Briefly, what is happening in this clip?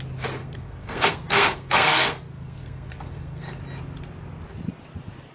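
Cordless drill/driver running steadily while driving screws into the sheet-metal cabinet panels of a Lennox air-conditioner condenser.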